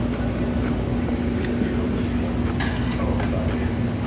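Metal chopsticks and spoon clicking against a stainless steel rice bowl and a soup bowl, a few sharp knocks near the middle, over steady room noise with a low hum.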